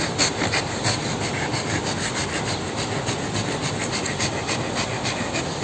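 American bully dog panting in quick, even breaths, about three a second, growing fainter in the later part.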